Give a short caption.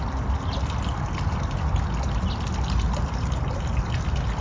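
Steady trickling, rushing noise like running water, over a low rumble.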